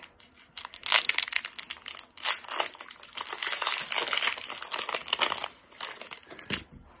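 Foil wrapper of a Pokémon trading-card booster pack being torn open and crinkled by hand: a run of crackling, rustling tears that lasts several seconds and dies away near the end.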